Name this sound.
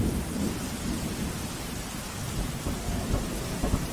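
thunderstorm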